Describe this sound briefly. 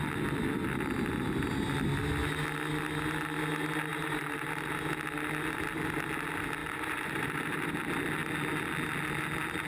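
Electric motors and propellers of a DJI Flame Wheel quadcopter, heard from its onboard camera.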